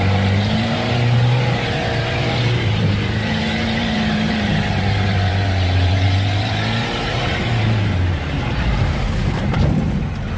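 Off-road vehicle's engine heard from inside the cabin, revving up and down under load as it pushes through a muddy, water-filled ditch in rear-wheel drive. The revs drop away after about eight seconds, and a few sharp knocks follow near the end as the vehicle jolts over the rough ground.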